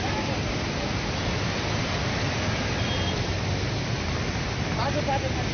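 Steady rushing noise of a flooding river in full spate, its fast, muddy water running high under a bridge.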